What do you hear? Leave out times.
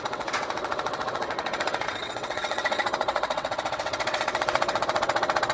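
Remote-controlled hydraulic breaker hammering reinforced concrete in a rapid, continuous rattle.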